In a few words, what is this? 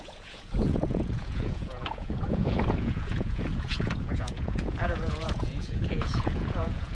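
wind noise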